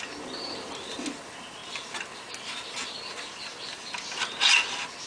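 Handling noise from a small homemade bird trap: its wire bars and lift-up door rubbing and scraping as they are moved by hand, with one brief louder rattle near the end.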